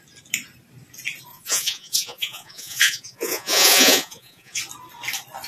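Soft eating sounds: wet mouth smacks and chewing, and fingers mixing rice and curry on plates, a scattered string of short clicks. About three and a half seconds in comes a louder rushing noise lasting under a second, the loudest sound.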